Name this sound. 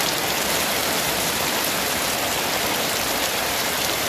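rain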